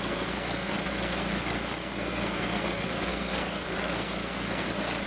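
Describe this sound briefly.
Engine-driven air compressor running steadily, with air rushing down the hose into a large tractor tire being inflated to seat its bead on the rim.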